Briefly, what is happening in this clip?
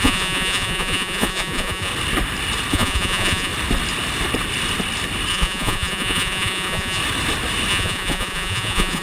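Rush of wind over the boom-mounted camera while a windsurf board sails fast across small chop, with irregular slaps of the hull on the waves.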